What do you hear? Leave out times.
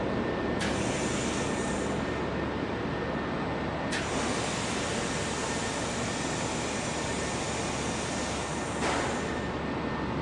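Handheld fiber laser welding machine running with a steady hum while welding aluminium. A high hiss cuts in and out abruptly as the trigger is held.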